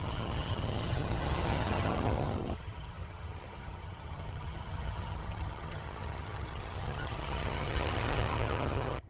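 Fire engines on a road: one passes close with a loud, heavy rumble; after a cut about two and a half seconds in, a quieter steady rush with a faint engine hum as another fire vehicle approaches, growing louder until the sound cuts off suddenly near the end.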